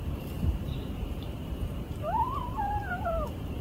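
A cat gives one drawn-out, wavering meow about two seconds in, rising and then falling in pitch over a little more than a second. A low background rumble runs underneath, with a dull bump just under a second in.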